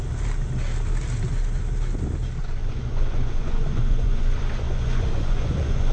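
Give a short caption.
A 4x4's engine running with a steady low drone as the vehicle drives slowly over a rutted, muddy track, with scattered knocks and rattles from the wheels and body over the rough ground.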